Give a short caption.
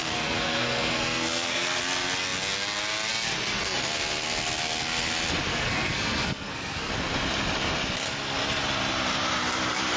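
Underbone motorcycle engines running at speed under a steady rush of wind over the microphone.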